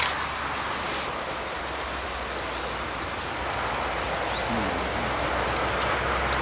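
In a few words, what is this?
ambient noise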